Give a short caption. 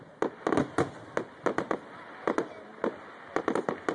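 Aerial fireworks display.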